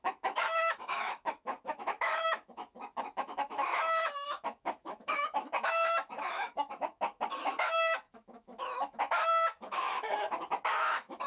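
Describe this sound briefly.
Chickens clucking and cackling.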